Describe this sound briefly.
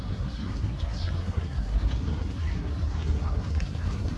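Water pouring and splashing over a steady low rumble, with scattered small clicks.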